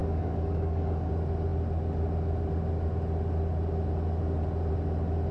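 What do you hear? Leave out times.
Kubota SVL95-2s compact track loader's diesel engine running steadily from inside the cab as the machine tracks over dirt.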